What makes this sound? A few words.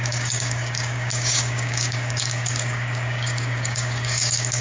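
candy wrapper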